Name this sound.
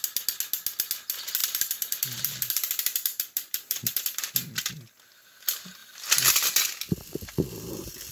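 toy train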